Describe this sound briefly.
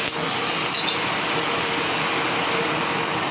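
Anar fountain firework burning with a low hiss under a glass pane, with two faint clicks.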